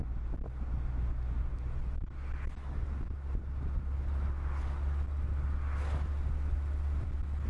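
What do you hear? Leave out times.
Car engine and road noise heard from inside the cabin while driving: a loud, steady low drone.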